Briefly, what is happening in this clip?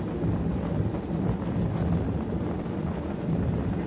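Cabin noise inside a Ryanair Boeing 737 taxiing: a steady low rumble from the jet engines at low thrust and the wheels rolling over the tarmac.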